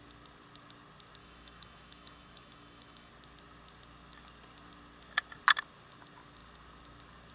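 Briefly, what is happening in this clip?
Underwater ambience picked up by a camera in its waterproof housing on the seabed: a faint steady crackle and hiss. A few sharp clicks stand out.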